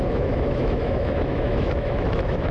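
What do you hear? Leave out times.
Steady vehicle noise with wind rushing over the microphone, as from a camera moving at speed along the road.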